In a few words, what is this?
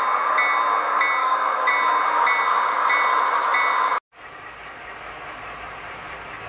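model train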